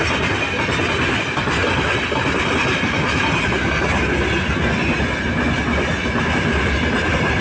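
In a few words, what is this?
freight train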